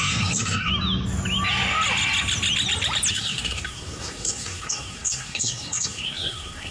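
Rufous hornero giving a rapid series of sharp, high alarm calls at a caracara threatening its chicks at the nest, growing fainter toward the end.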